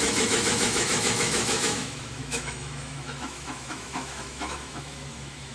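Excavator-mounted hydraulic breaker hammering concrete in a rapid, even rattle of blows, which stops about two seconds in. The excavator's diesel engine then runs on steadily, with a few light knocks.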